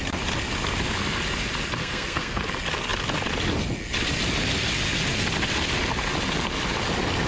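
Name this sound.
mountain bike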